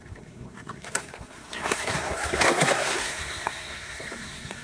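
A hooked barracuda thrashing at the surface, a rush of splashing water that builds about two seconds in, is loudest near three seconds and dies away.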